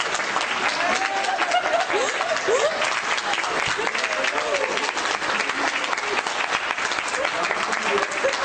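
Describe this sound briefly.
A church congregation applauding steadily for a long stretch.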